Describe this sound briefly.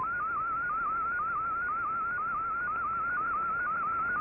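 Shortwave digital-mode broadcast heard through the receiver over steady hiss. A short burst of hopping MFSK data tones and a steady single tone.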